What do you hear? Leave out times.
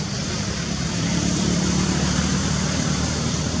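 Steady outdoor background noise.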